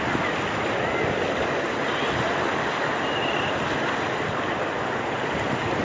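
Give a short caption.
Floodwater rushing across a submerged road: a steady, even rushing noise.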